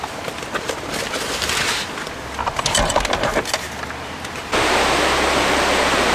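Outdoor gear being handled at a car's open hatchback: rustling, with two sharp clicks about two and a half and three and a half seconds in as a tripod is lifted out. About four and a half seconds in, the sound cuts abruptly to a steady rush of flowing water.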